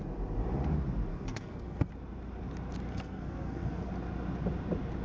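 Volvo V50 D5's five-cylinder turbodiesel idling steadily just after a cold start, heard from inside the cabin, with a few light clicks.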